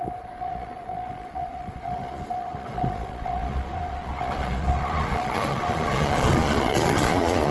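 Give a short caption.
A 521 series electric multiple unit passes a level crossing.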